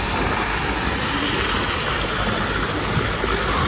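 Water jets from pool fountains splashing steadily into a swimming pool.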